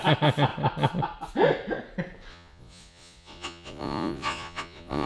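A man laughing in short rapid pulses for about the first second and a half. Later, fainter metallic clicking and scraping as the threaded lower spring collar on a front coilover shock is turned to raise the ride height.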